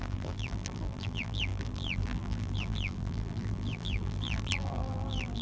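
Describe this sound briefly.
Chickens feeding: young Bielefelder chickens peeping over and over in short, high, falling chirps.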